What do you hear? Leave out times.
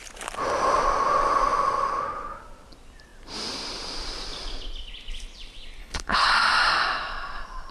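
A woman breathing deeply.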